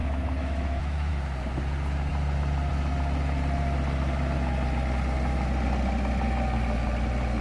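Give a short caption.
Heavy diesel engine of road-building machinery running steadily, its pitch shifting a little now and then.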